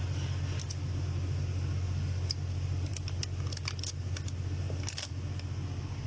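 Steady low hum of running machinery or electrical equipment, with a scatter of light clicks and jingles in the middle stretch, from about two and a half to five seconds in.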